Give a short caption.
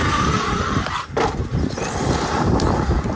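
Arrma Kraton 8S EXB RC truck running over gravel, its electric motor whining faintly under steady rough noise.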